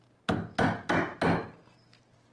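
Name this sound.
metal tapping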